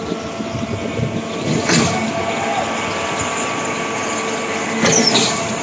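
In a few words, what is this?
concrete pump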